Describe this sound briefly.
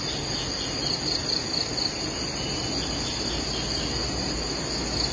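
A steady, high-pitched insect chorus, a fast pulsing buzz, over a low rumble.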